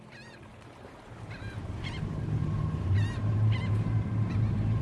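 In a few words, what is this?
bird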